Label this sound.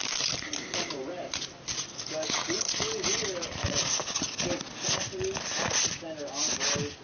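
card pack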